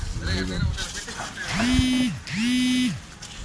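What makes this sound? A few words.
vehicle horn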